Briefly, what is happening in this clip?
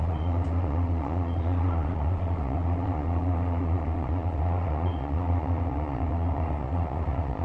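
Cabin noise inside a moving electric light-rail train: a steady low hum with a fainter higher tone running over it, and no speech.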